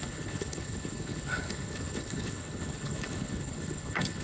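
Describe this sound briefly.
Small wood fire crackling quietly.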